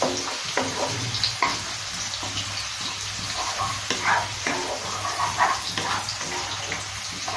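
Sliced onions sizzling in hot oil and butter in a nonstick wok, with a wooden spatula scraping and tapping against the pan as they are stirred.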